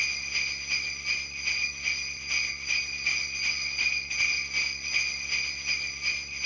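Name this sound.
sleigh bells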